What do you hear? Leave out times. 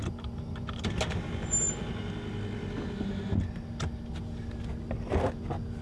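2004 GMC Envoy's ignition key turned.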